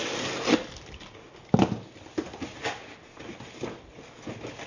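Packing tape on a cardboard box being cut and ripped open, then the cardboard flaps pulled apart. There is a sharp knock just under two seconds in, followed by lighter taps and rustles of cardboard.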